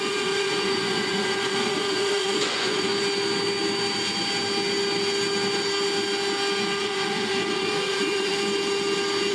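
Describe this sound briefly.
CNC wood router's high-speed spindle running with a steady whine while its engraving bit cuts a relief into wood.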